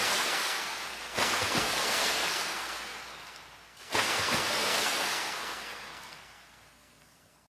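Ocean surf: three waves break, one at the start, one just under one and a half seconds in and one about halfway through. Each rushes in suddenly and fades away slowly.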